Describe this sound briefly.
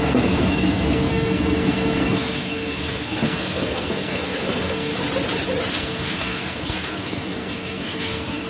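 Compressed-air blowgun hissing as it blows dust out of a car's engine air filter, which is being cleaned rather than replaced.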